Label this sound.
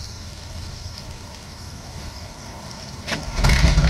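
boat engine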